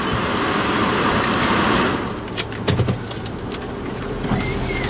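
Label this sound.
power window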